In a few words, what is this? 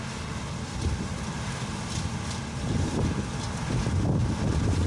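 combine harvester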